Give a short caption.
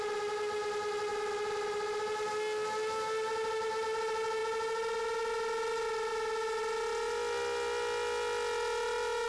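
Brushless motors and propellers of a 250-size FPV racing quadcopter buzzing loudly, heard through its onboard camera's microphone.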